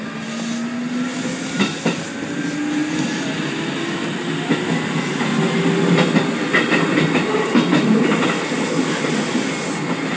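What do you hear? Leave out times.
Keikyu electric train pulling away and gathering speed, heard from inside the front car.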